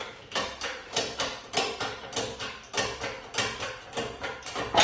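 Hand-pumped hydraulic shop press being worked, its pump lever clicking steadily about three times a second. Near the end there is a loud sharp crack as the bearing breaks free and is pushed out of the pipe fitting.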